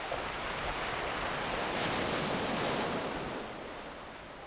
鐵堡, Nangan Township - On the rocky coast
Sound wave, On the rocky coast
Zoom H6 +Rode NT4